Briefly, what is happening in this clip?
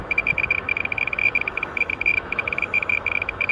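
Thermo Scientific RadEye B20 radiation survey meter chirping rapidly and irregularly, each short high beep a detected radiation count. The rate reflects an elevated reading of about 5 microsieverts an hour.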